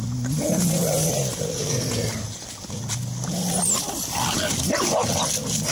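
Several dogs growling low and continuously while crowding a shared food tub, food-guarding growls, with sharp yelps and snaps breaking in from about four seconds in.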